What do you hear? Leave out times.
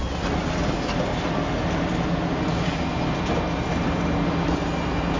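Liebherr demolition excavator running steadily under hydraulic load as its crusher jaws bite into a reinforced concrete slab, concrete crunching and debris falling.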